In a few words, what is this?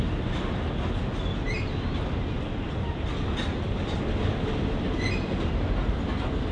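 freight train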